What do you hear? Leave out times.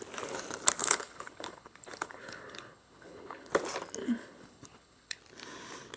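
A small plastic Taco Bell sauce packet being torn open and squeezed out over a chalupa.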